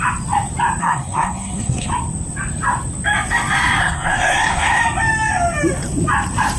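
A rooster crowing once, a long call of about two and a half seconds that falls in pitch at the end, starting about three seconds in. Before it come short sounds repeating about three times a second.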